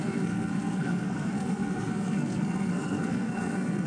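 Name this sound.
machine hum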